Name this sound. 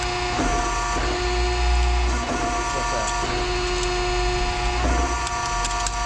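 machine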